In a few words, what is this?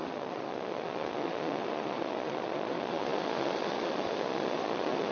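rushing noise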